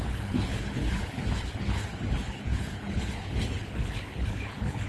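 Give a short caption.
Freight train's flatcars loaded with trash containers rolling past.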